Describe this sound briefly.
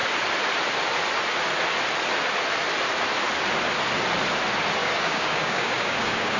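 Creek water rushing and churning over rocks in a shallow rapid: a steady, even rush that holds the same level throughout.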